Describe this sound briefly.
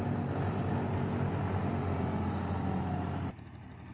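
New Holland FX28 forage harvester running as it chops maize, a loud steady machine sound with a constant whine.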